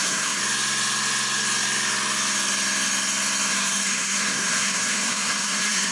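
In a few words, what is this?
backhoe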